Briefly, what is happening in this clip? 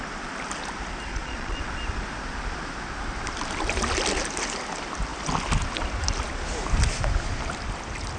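Wind buffeting the microphone over water moving around a kayak, with a few small splashes and knocks against the hull.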